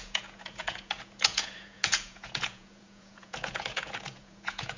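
Typing on a computer keyboard: runs of quick keystrokes, with a pause of about a second near the middle.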